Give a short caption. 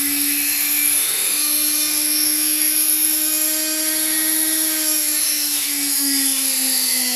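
Rebuilt brushed washing-machine motor from an Indesit running on a test stand at full power.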